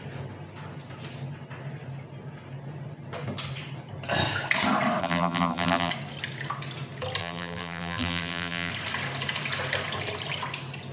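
A rush of water-like noise sets in about three seconds in, loudest for a couple of seconds and then easing but carrying on, over a steady low hum.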